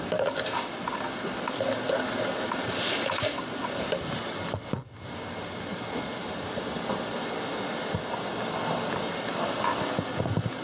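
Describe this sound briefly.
Steady hum of room ventilation and equipment fans, with scattered light clicks and knocks from handling.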